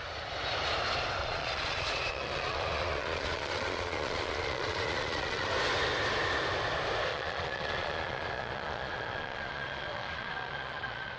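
Boeing 767-300 airliner's jet engines on the landing rollout just after touchdown. Their roar swells about half a second in, typical of reverse thrust being applied, then gradually eases, with a whine that glides slowly down in pitch.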